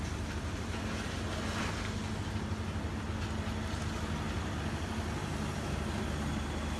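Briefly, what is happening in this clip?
Ecohog ECS 2000 separator running with a steady, continuous machine drone as its conveyor discharges shredded wood.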